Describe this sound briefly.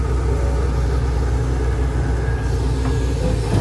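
Heavy machinery at work: the diesel engines of a Komatsu HB205-1 hybrid excavator and a loaded dump truck run with a steady low rumble. A handful of sharp knocks sound as the excavator digs and dumps soil.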